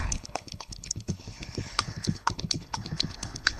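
Light, irregular tapping and clicking of close-miked ASMR trigger objects, several sharp clicks a second.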